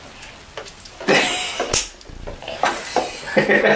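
Bath water splashing in a tub about a second in, with a sharp knock soon after; laughter starts near the end.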